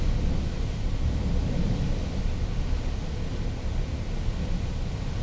Soundscapes > Other
Foghorn sounding in the middle of the North Sea. Recorded from the rear of the ship, foghorn at the front.